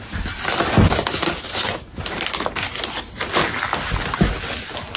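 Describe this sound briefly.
Plastic zipper-lock bag crinkling as it is handled, in irregular crackles with a few sharper clicks.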